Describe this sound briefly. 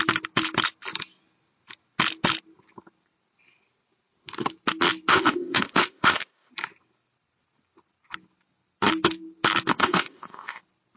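Rapid clicks and taps close to the microphone, in about five short bursts of several strokes each, with gaps between them.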